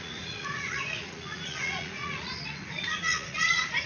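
Distant children playing and calling out on playground swings: scattered high-pitched shouts and chatter, busier in the last second, over a steady low background rumble.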